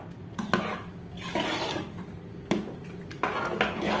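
A metal spoon stirring thick vermicelli milk payasam in a metal pot: several wet, scraping stir strokes, with sharp clicks where the spoon knocks the pot.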